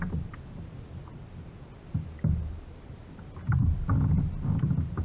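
Water splashing and knocking at a kayak's side as a rainbow trout is landed in a net, over a low rumble: one burst about two and a half seconds in, then a run of splashes near the end, before the sound cuts off suddenly.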